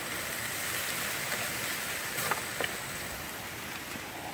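Pork butt steaks sizzling on a small grill over a wood fire, a steady hiss with a few faint ticks.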